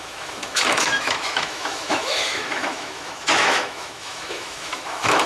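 Wooden glass-panelled door with brass handles being opened and swung shut, a few short clatters and knocks, the loudest about three seconds in.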